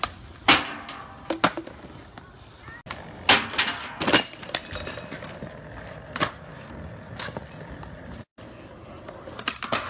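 Skateboard wheels rolling on concrete, broken by a series of sharp wooden clacks from the board popping and landing, at irregular intervals.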